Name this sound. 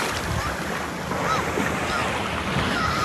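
ocean waves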